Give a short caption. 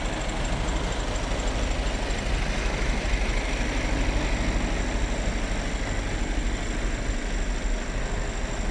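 Mercedes-Benz Actros 2548's 480 hp straight-six diesel engine idling steadily.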